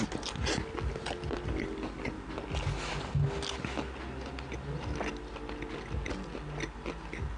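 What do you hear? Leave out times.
Close-miked chewing of fried shrimp: wet mouth clicks and crackly crunching as he bites and chews.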